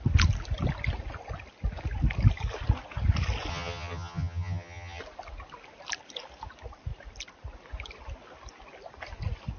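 Small waves lapping and splashing on a lake, with irregular ticks of water and a brief splashy hiss about three and a half seconds in. Gusts of wind buffet the microphone.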